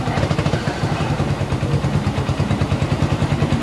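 A low, steady mechanical hum that pulses rapidly and evenly, like a small motor running.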